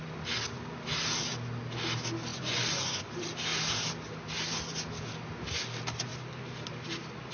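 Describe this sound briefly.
A freshly stropped kitchen knife slicing through a sheet of paper held in the air, a paper-cutting test of the edge's sharpness.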